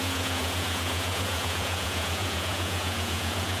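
Steady rushing water, like a waterfall, with a low pulsing hum underneath and a faint held tone in the first second and again near the end.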